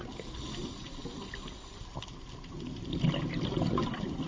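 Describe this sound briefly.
Scuba divers breathing through regulators underwater.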